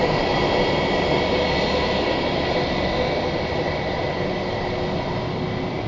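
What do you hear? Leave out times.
Airbus A321-200 jet engines running at taxi power: a steady roar with a high whine that slowly rises in pitch and falls back again.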